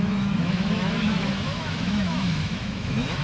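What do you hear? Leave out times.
Several small dirt bike engines running throughout.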